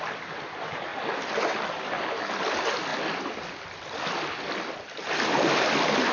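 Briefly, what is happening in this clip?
Small lake waves lapping at the shore in irregular washes.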